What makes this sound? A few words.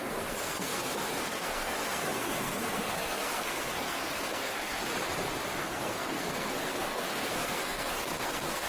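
ocean waves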